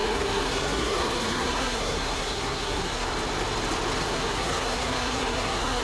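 A Honda City Turbo II's 1.2-litre turbocharged four-cylinder engine idling steadily, heard from right over the open engine bay.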